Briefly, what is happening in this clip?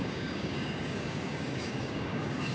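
Freight train of empty intermodal flatcars rolling past on a curve.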